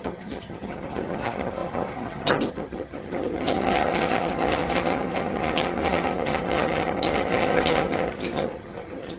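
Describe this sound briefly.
Water running in three spells.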